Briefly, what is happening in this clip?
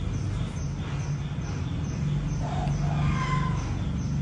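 Liquid poured from a bottle into a chainsaw's filler, with a few light clicks of the bottle and faint bird chirps in the background.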